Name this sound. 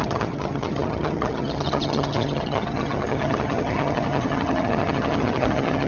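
outboard motor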